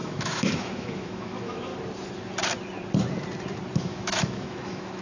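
Football training on a grass pitch: four scattered sharp thumps, like balls being struck, with three short swishes between them. A steady low hum runs underneath.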